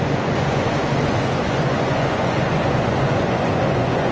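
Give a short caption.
Kiha 183 diesel multiple unit running close by.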